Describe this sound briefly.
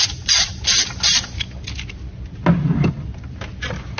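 A 13 mm socket ratchet is worked in quick back-and-forth strokes to loosen an engine bolt.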